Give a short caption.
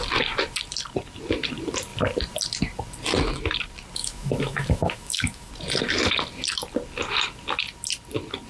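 Biting and chewing soft, juicy ripe mango flesh: mouth sounds of wet clicks and smacks coming in irregular bursts.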